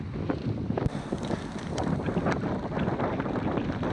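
Strong wind buffeting a bike-mounted action camera's microphone while riding, a heavy, steady rumble. Sharp knocks and clicks run through it, a strong one about a second in.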